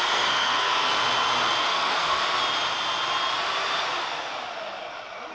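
Bauer portable band saw running and cutting through red-painted steel tubing from a mini bike frame: a loud, steady motor and blade whine. It fades over the last two seconds as the cut finishes, with its pitch dropping.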